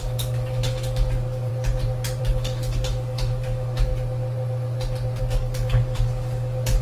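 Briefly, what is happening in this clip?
Computer keyboard typing, irregular clicks of keystrokes in loose runs, over a steady low electrical hum.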